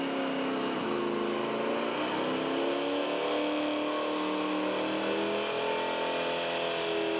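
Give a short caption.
1969 Camaro Z28's V8 revved hard and held high through a burnout, its rear tyres spinning on the pavement.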